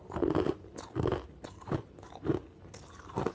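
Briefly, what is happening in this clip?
Close-miked crunching and chewing of shaved ice: a dense, irregular run of sharp crunches as the ice is bitten and ground between the teeth.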